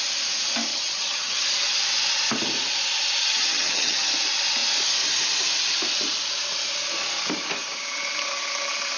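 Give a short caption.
Steady rushing hiss of water, with a steady machine hum underneath and scattered sharp knocks and clunks from clearing a grease-clogged kitchen sink drain line.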